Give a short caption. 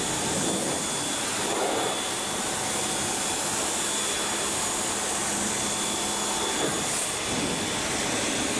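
Pressure washer spraying water, rinsing soap off a pickup truck's body: a steady, loud hiss of spray with a constant high whine underneath.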